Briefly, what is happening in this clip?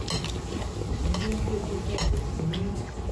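Kitchen utensils knocking and clinking, as in cutting food by hand.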